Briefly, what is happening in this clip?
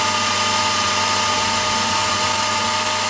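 A few light clicks.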